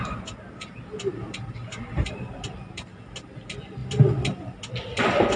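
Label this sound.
turn signal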